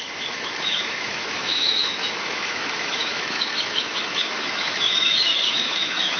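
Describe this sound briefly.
HO scale model freight trains rolling along the track: a steady rush of many small metal wheels on rail, with a high wheel squeal that comes and goes.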